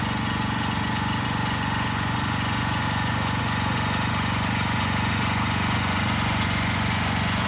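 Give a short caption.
Robin 6 hp engine on a walk-behind tiller with a plow attachment, running steadily and growing louder as the machine comes closer.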